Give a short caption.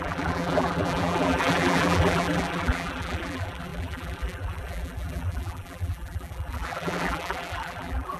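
Small waves washing up onto a sandy beach, the surf swelling and fading several times, with wind buffeting the phone's microphone as a steady low rumble.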